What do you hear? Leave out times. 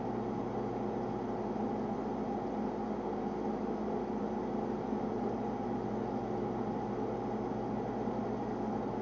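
Steady hum and whir of boiler-room machinery around a LYNX boiler: several even tones over a constant rush of noise.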